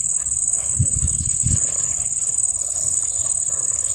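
Insects droning steadily in a grass field, one continuous high-pitched hum, with a few soft low thumps between about one and two seconds in.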